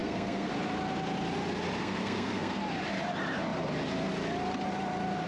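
Go-kart running on a track, its motor note rising and falling as it speeds up and slows through the corners.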